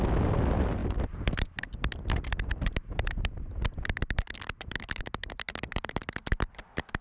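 Heavy wind rushing over a GoPro's microphone, cutting off about a second in; then a fast, irregular clatter of knocks and scrapes as the GoPro tumbles and bounces along the asphalt after flying off the back of the moving car.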